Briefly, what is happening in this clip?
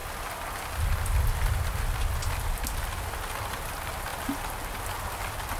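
Steady rain falling on garden surfaces, with scattered drips ticking.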